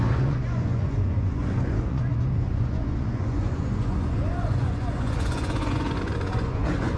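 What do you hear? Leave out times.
A crowd of dirt bike and ATV engines running together at idle, a steady low drone.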